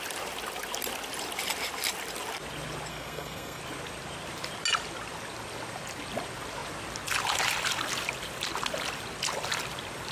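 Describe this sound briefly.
Shallow stream water trickling faintly over stones, with light splashes and scattered sharp clicks as hands and a knife work in the water.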